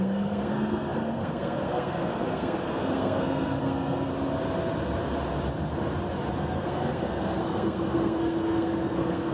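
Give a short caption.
Inside a Valley Metro light-rail car under way: a steady rolling rumble, with a motor whine that rises in pitch as the train gathers speed, holds.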